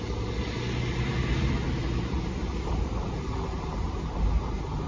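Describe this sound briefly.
Car driving heard from inside the cabin: a low engine rumble and tyre noise on a wet, slushy road.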